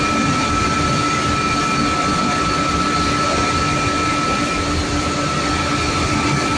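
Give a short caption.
Automatic train washing plant running: rotating brushes scrubbing the side of a passenger coach while water jets spray, a steady rushing noise.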